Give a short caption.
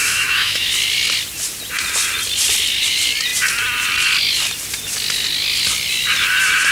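A colony of azure-winged magpies giving harsh alarm calls over and over, several birds at once, as they mob a ladder snake climbing to their nest.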